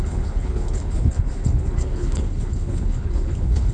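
A cat licking puree from a squeeze-tube treat held in a hand: quick little wet ticks, about three or four a second, over a steady low rumble.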